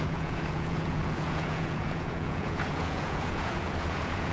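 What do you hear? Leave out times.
A steady low engine rumble under a loud, even wash of noise.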